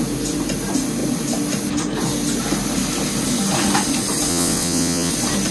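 Airbrush spraying with a steady hiss, misting thinned white paint onto a model to weather and fade it, with a low hum underneath. The spray cuts out briefly twice, once about two seconds in and again near the end.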